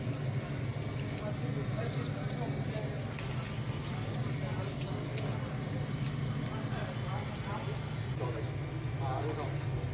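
Hot oil sizzling and bubbling in a commercial electric deep fryer as batter-coated vada are dropped in and fry, over a steady low hum.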